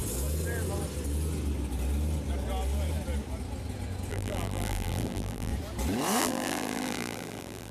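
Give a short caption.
Chevrolet Camaro ZL1's supercharged V8 idling at the exhaust with a steady low burble.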